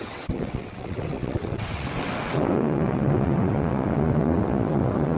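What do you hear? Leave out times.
Thunderstorm: steady rain with thunder rumbling in several long, low rolls.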